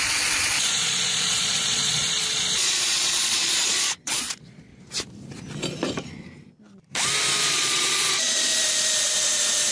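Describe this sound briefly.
Electric drill boring through a steel sword blank with a twist bit.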